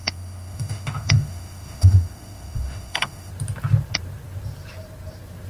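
Computer mouse and keyboard clicks as data is entered: four sharp clicks spread over a few seconds, with soft low thumps between them.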